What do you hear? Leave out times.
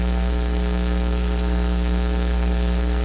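Steady electrical mains hum, a low buzz with many even overtones over faint hiss, in an otherwise quiet audio feed.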